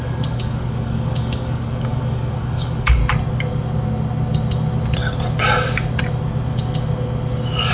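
Computer keyboard and mouse clicks, scattered and irregular, as Blender shortcuts and bone adjustments are made, over a steady low electrical hum. A short hiss comes near the end.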